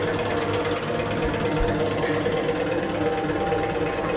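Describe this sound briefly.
A machine running steadily, a constant hum with a fast, even mechanical clatter.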